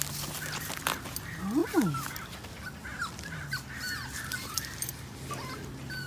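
Outdoor sidewalk ambience: a steady low hum, scattered short bird-like chirps, and one brief rising-and-falling call about two seconds in.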